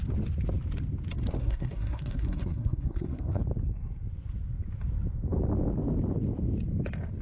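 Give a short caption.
Strong wind buffeting the microphone in gusts, with water sloshing around a kayak.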